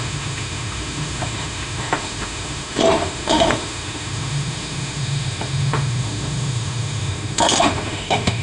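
Hot oil sizzling steadily in a frying pan as fried kachoris are lifted out with a spatula. The spatula knocks sharply on the pan twice about three seconds in and several times near the end.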